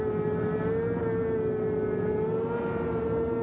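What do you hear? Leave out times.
Motorcycle engine heard from the rider's own seat, running at low steady revs in slow traffic.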